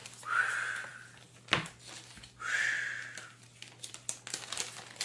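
A person blowing a breathy whoosh twice in imitation of the wind, each blow under a second, with a sharp click between them and plastic bags crinkling as game pieces are packed.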